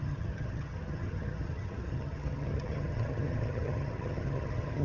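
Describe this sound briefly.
Low wind rumble on the microphone of a camera on a moving bicycle, mixed with rolling road noise.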